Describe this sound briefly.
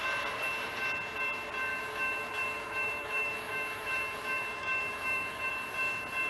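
Diesel locomotive's air horn held in one long multi-note chord as a Union Pacific EMD SD70ACe leads an intermodal train toward the listener.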